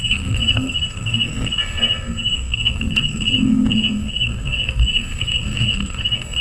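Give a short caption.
Crickets chirping steadily.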